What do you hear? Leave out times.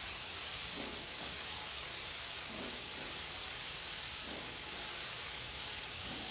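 Gravity-feed compressed-air spray gun hissing steadily as it sprays metallic paint onto a test panel. A quieter air hiss comes first.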